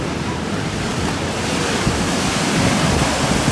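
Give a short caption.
Pacific Ocean surf breaking and washing in, with wind buffeting the microphone.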